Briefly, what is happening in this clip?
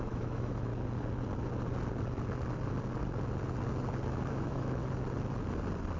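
Harley-Davidson Milwaukee-Eight V-twin running through a TBR 2-into-1 exhaust at a steady highway cruise, a constant low drone mixed with wind rush on the rider-mounted mic.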